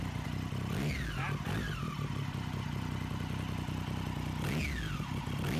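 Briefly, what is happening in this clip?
Triumph Daytona 675R's three-cylinder engine idling and being revved in place: a series of quick throttle blips that rise and drop sharply.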